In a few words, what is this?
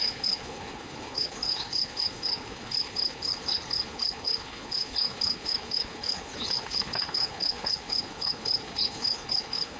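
cricket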